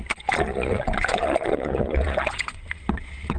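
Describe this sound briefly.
Muffled water rushing and gurgling with many irregular knocks and a low rumble, picked up through a GoPro's underwater housing on a pole at the side of a sportfishing boat.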